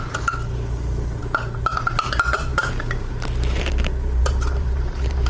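A utensil scraping and clinking against a measuring cup as the last of the barbecue sauce is scraped into a hot Instant Pot inner pot, with light sizzling from the pot underneath. The scrapes and clicks come irregularly.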